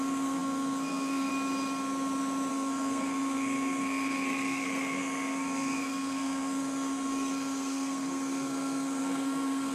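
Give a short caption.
Steady electrical hum of medical equipment, holding several constant tones, with faint short beeps now and then.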